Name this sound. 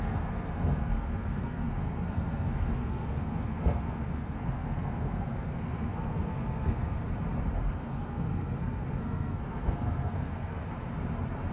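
car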